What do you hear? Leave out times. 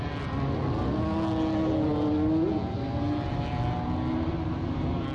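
Several 250cc crosskart engines racing around a circuit, their pitch rising and falling as they accelerate, lift off and shift gears, with more than one engine heard at once.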